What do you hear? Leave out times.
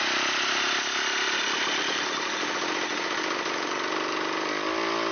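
Old McCulloch 250 two-stroke chainsaw, unstarted for 16 years, being spun over with an electric drill in place of its broken starter: a short loud burst, a brief stop.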